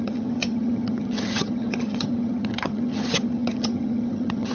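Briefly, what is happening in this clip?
Pokémon TCG code cards being handled and flipped one after another.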